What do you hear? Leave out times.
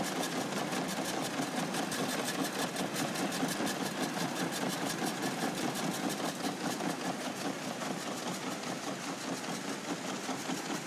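Clipper 2B Special grain, seed and bean cleaner running as wheat passes through it, its shaking screens rattling in a fast, even rhythm.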